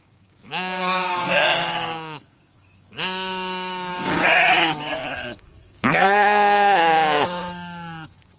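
Goat bleating: the end of one call, then three long, wavering bleats with short pauses between them, the last the loudest.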